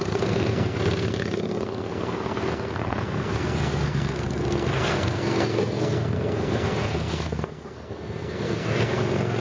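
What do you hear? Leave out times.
A procession of big cruiser and touring motorcycles, one of them a three-wheeled trike, riding past one after another with their engines running. The engine noise swells as each bike goes by.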